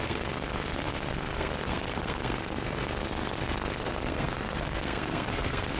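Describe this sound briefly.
Steady hiss and crackle of an old film soundtrack, with a low steady hum underneath.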